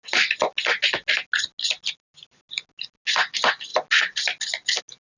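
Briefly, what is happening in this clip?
A deck of tarot cards being shuffled by hand.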